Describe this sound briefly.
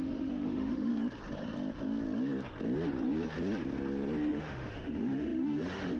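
Rally car engine revving hard at full load, its pitch climbing and dropping again and again through gear changes and throttle lifts.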